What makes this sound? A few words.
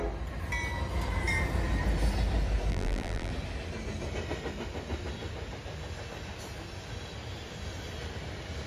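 freight train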